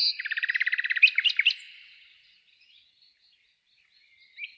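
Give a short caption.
Songbirds singing in repeated phrases of chirps and fast trills.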